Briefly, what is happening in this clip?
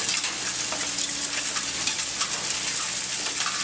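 Liebherr R 950 Demolition excavator at work: its diesel engine runs steadily under a loud, constant rushing hiss, with many small crackles and clatters of debris throughout.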